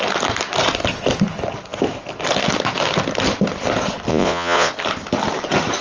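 Fingers scraping and picking at a small cardboard LEGO set box while trying to open it: many short clicks and crinkly scratches as the box is handled and turned over.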